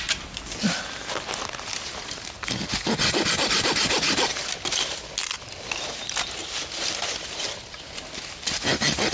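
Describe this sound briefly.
Folding pruning saw cutting through thin dead sticks in two runs of rapid, even strokes.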